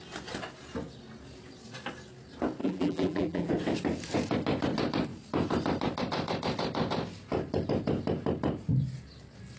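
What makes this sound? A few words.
hammer tapping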